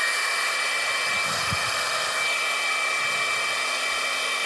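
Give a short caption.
Powered air blower running steadily through a long tube, a loud rush of air with a steady whine, blowing across the top of a toilet-paper roll so the paper is drawn up into the stream and flies off.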